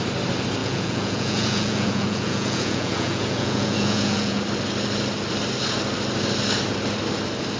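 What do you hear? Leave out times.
Diesel engine of a Tagus passenger ferry running steadily underway: a low, even drone with several fixed tones, over the rush of water and wind.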